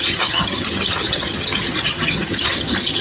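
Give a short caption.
Onion pieces frying in hot oil in a wok, a steady sizzle with many small crackles.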